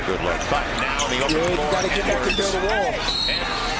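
NBA game broadcast sound playing quietly under the reaction: arena crowd noise with a commentator talking, and court sounds of the ball and sneakers on the hardwood.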